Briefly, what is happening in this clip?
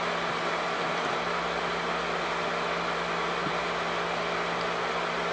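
Steady mechanical hum of a home-movie film projector running, holding a few fixed tones.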